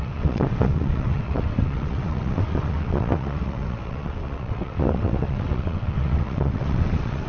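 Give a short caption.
Wind buffeting the microphone and road rumble from a Teverun Fighter 11 electric scooter under way.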